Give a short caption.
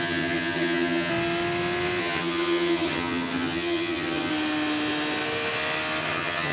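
Yamaha R6 sport bike's inline-four engine running at high revs on track, heard onboard with wind rush over it. The engine note climbs and sags slowly, with three brief sharp dips in pitch.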